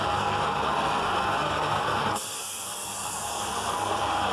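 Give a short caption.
International truck's diesel engine idling steadily with the air-conditioning compressor running during an A/C pressure check, a steady high tone over the engine.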